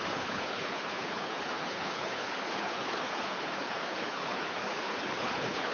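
Steady roar of rough storm surf breaking on a rocky shore.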